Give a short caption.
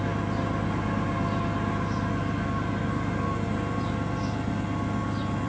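Forklift hydraulics whining steadily under load as the Rightline RFG50D rotating clamp attachment turns, over a low hum, with faint light ticks.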